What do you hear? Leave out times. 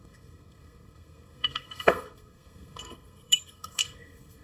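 Kitchen utensil handling.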